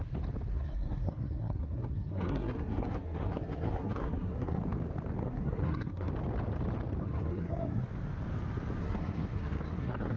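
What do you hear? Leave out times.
Wind rush buffeting the microphone of a camera on a Royal Enfield motorcycle riding at speed on a highway, with the bike's engine and road noise underneath.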